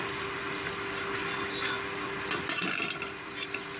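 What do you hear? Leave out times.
Camping cook pot lid lifted off the pot and set down on a metal table top.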